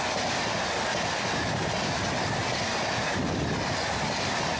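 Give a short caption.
Express train of LHB passenger coaches passing close by at about 114 km/h: a steady, loud rush of wheels on rail and wind with a rapid clatter.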